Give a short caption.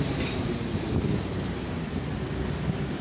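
Metro train running past on surface track: a low electric motor hum that steps up in pitch.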